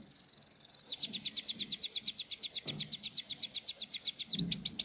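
Domestic canary singing: a fast high trill, then a long run of identical down-sweeping notes at about ten a second, changing near the end to a higher series of sweeps.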